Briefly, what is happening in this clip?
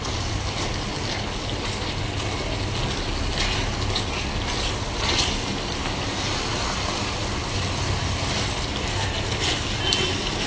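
Spatula stirring and pressing soft-cooked tomatoes in a pan: a steady wet stirring noise with scattered scrapes and taps of the spatula against the pan. The tomatoes have cooked down almost to a mash.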